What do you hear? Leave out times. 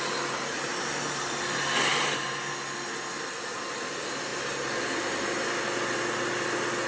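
Hoover Caddy Vac upright vacuum cleaner running steadily with a constant motor hum as it is pushed over a rug.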